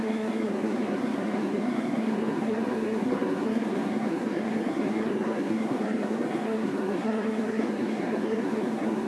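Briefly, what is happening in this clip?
Steady machine hum with a strong low tone and fainter overtones, unchanging throughout.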